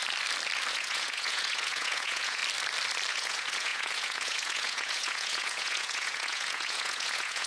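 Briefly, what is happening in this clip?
Audience applauding.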